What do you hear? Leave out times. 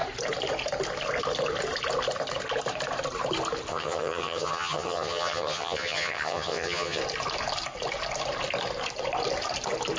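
A small fountain's water column splashing steadily into a water-filled basin, a continuous splashing and trickling.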